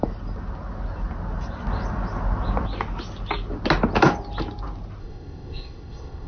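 A wooden rice paddle scrapes and scoops cooked rice into a ceramic bowl. Then the lid of a Tiger rice cooker is swung shut and latches with a sharp click about four seconds in, the loudest sound here.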